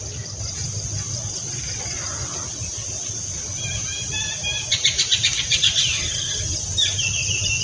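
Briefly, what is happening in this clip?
Myna birds calling in bouts of falling whistles and rapid clicking rattles.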